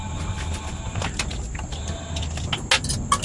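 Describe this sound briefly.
Scattered small clicks and taps of plastic and metal parts being handled and fitted on a motorcycle's right handlebar throttle and switch housing.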